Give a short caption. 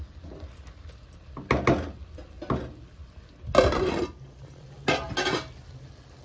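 Wooden spatula stirring and scraping thick chicken masala around a metal kadai.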